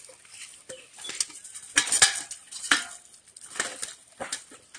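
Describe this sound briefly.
Litter being picked up by hand and dropped into a woven plastic sack: irregular clinks of glass bottles and cans and crinkling of plastic and sacking, over a steady high hiss.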